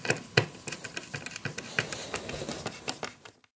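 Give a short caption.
Handheld screwdriver turning a metal cam dowel into a chipboard cabinet panel: faint, irregular clicks and scrapes of the blade and the threaded dowel biting into the board.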